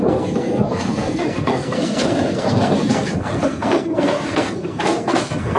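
A train running through the ghat heard from on board: a steady noise of wheels and coaches on the track, broken by many short, irregular knocks.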